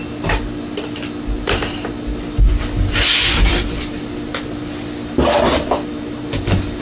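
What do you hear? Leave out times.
Trading cards in hard plastic holders being handled and set on a desk: scattered light clicks and taps over a faint steady hum.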